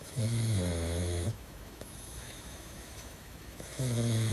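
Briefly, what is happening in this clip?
Snoring.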